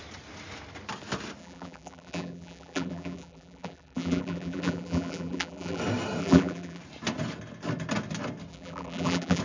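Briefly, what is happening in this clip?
Irregular knocks, clatters and rustles of hands-on camp work: a canvas pyramid tent being pitched on its pole, a small metal wood stove being handled, and sticks being stacked in the snow.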